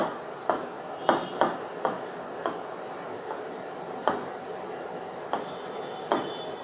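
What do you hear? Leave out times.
Pen tip tapping and clicking on the glass of an interactive touchscreen display during handwriting: about a dozen faint, sharp clicks at an irregular pace.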